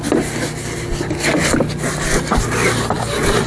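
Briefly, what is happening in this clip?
A cloth rubbing and wiping over the grimy fiberglass hull of a jet ski, with irregular short scrapes and soft knocks as the hand works along it. A steady low hum runs underneath.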